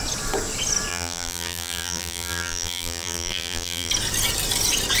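Small birds chirping and insects calling, with faint liquid sounds of cooking oil poured into a bowl of thin flour batter and whisked in.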